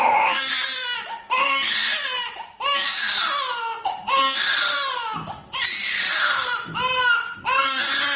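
Young infant crying hard in a string of loud wails, each about a second long and rising and falling in pitch, broken by quick gasps for breath. The baby is crying in distress while held and pressed in a Vojta therapy position.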